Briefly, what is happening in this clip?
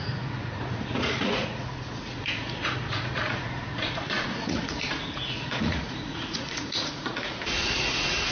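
About a dozen irregular sharp knocks and clicks over a steady low hum.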